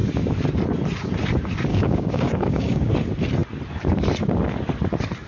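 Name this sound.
wind noise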